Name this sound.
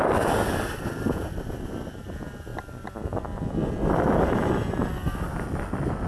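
wind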